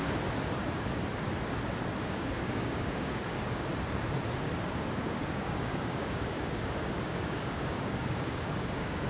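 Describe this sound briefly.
Mountain stream rushing over rocks.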